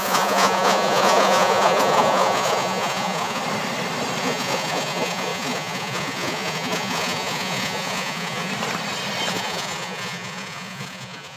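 ÖBB Class 2016 diesel locomotive passing close with its engine running, then its train of coaches rolling by with wheels clicking over rail joints. The sound is loudest about a second in and fades as the train pulls away.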